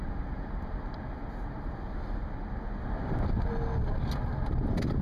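Wind rushing over the microphone while cycling along a road, with a steady low rumble of road traffic.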